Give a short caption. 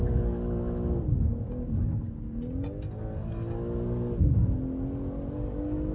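BMW G80 M3 Competition's twin-turbo 3.0-litre inline-six heard from inside the cabin, revving up and easing off under hard acceleration.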